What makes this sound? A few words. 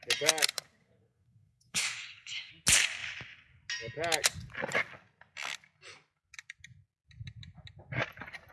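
rifle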